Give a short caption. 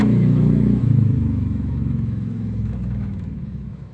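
A motor vehicle engine running.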